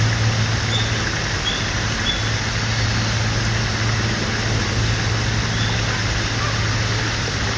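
Steady low background hum of outdoor ambience, with four faint, very short high chirps from small birds scattered through it.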